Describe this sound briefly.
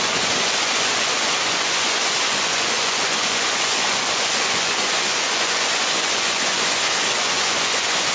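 Small waterfall on a moorland brook: water pouring over a stone lip into a churning pool, a steady unbroken rush of white water.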